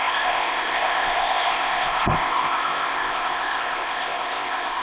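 Snowmobile engine running steadily under way, with a rushing noise of wind and track. A single sharp knock sounds about two seconds in.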